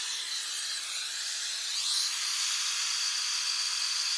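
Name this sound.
gas torch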